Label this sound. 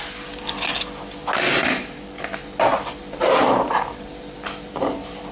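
vegetable peeler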